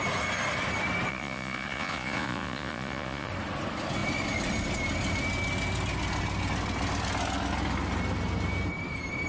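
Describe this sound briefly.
Steady machine noise.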